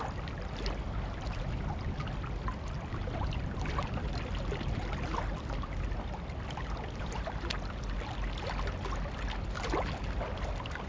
彌陀漁港, Mituo Dist., Kaohsiung City - At the pier
At the pier, Sound of the waves, Construction sound
Zoom H2n MS+XY
Kaohsiung City, Taiwan